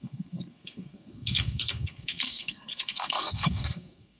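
Typing on a computer keyboard: a quick run of key clicks, sparse at first and then dense from about one and a half seconds in.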